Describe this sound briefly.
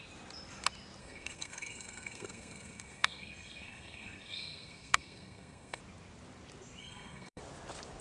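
Birds singing: many short whistled notes that slide down in pitch, with some buzzier notes higher up, over a faint outdoor background. A handful of sharp single clicks, the loudest sounds, stand out at spaced intervals.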